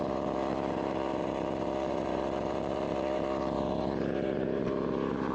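Gas chainsaw running at a steady idle close by. From about four seconds in its note turns uneven.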